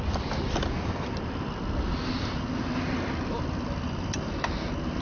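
Sharp plastic clicks as a hand-held plastic fish lip-grip tool is worked: a few light clicks early, then two louder ones close together near the end, over a steady low rumble.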